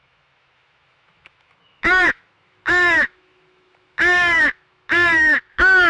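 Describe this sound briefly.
Fledgling American crow begging with harsh, repeated caws. One call.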